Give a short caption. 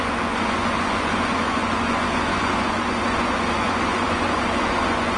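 A Class 66 diesel-electric locomotive, with its two-stroke V12 engine, hauling a freight train through a station: a steady engine drone that grows slowly louder as it approaches and passes close by.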